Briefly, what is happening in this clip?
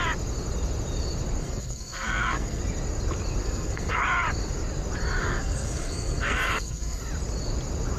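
Eurasian jay giving harsh, rasping screech calls, about a dozen short ones at irregular intervals.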